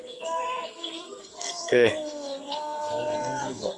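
Birds chirping and calling, a mix of short high chirps and longer held calls.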